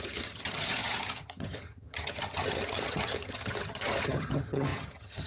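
Tissue paper in a shoe box crinkling and rustling as it is folded back and the shoe is lifted out. The rustling comes in irregular spells with a short pause about two seconds in. There is one sharper knock about three-quarters of the way through.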